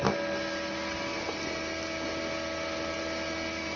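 Steady low electrical hum, several faint steady tones, from the running Blitz Norma 72-egg incubator, with a brief tap just after it begins.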